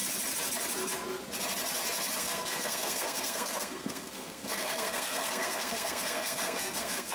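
Black felt-tip marker scribbling faintly on paper as it fills in a solid black shape, with brief pauses about a second in and around four seconds in.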